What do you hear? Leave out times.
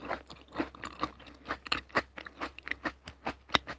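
Close-up chewing of raw honeycomb: dense clicking and crunching mouth sounds in several long runs, broken by short pauses between bites.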